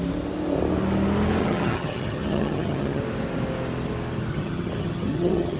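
Sports car engine running with a steady note, blipped twice: the pitch rises sharply about half a second in and again near the end.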